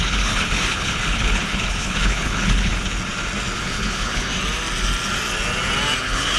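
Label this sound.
moped engine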